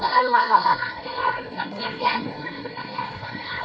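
Children shouting and calling out to each other while playing in the water: a long high call just after the start, shorter cries in the middle, and a rising call at the end.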